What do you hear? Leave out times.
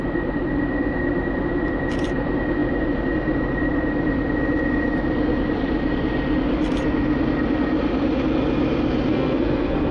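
Double-stack intermodal freight train rolling past, a loud steady rumble and rattle of wheels and well cars.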